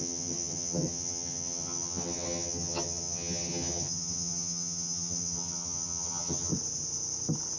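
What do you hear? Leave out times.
Steady high-pitched chorus of insects from the mangroves.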